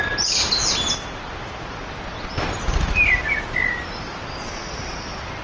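Wild songbirds calling in woodland: a quick cluster of high chirps about half a second in, then a click followed by a few lower short chirps and a thin, high drawn-out whistle.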